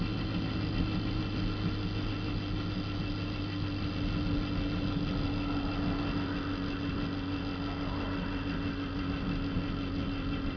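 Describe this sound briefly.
Dafra Super 50cc moped engine running at a steady cruising pitch on the move, with road and wind noise.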